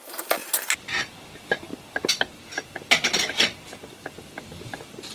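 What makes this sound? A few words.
liquid pouring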